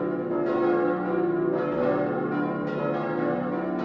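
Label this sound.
church bells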